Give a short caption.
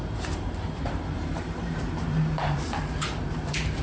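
Flat microfibre mop worked over a glossy tiled floor.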